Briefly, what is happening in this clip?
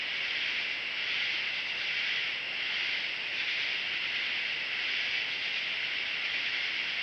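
Late-summer night chorus of katydids and crickets: a steady high-pitched drone with a slight pulsing.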